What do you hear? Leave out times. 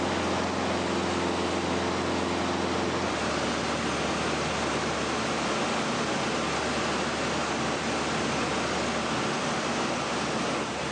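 Mudry CAP 10B's four-cylinder Lycoming engine and propeller, heard from inside the cockpit over loud rushing airflow.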